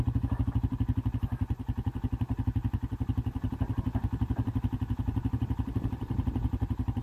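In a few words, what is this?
ATV engine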